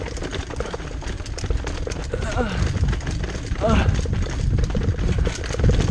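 Mountain bike clattering down a rocky trail at speed: a rapid, uneven run of knocks and rattles from the bike over the rocks, over a low rumble of wind on the microphone.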